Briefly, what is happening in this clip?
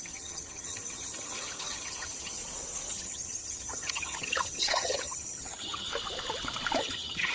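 A soft frog lure is worked across shallow still water, making small splashes and sloshes in bursts, with a few sharp clicks from the baitcasting reel and rod. A steady high insect drone runs underneath.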